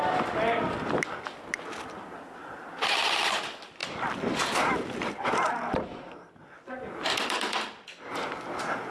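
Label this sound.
airsoft gun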